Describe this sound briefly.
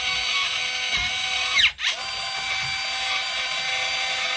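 Nuki Smart Lock 3.0 Pro's electric motor whining steadily as it turns the door cylinder through its calibration run.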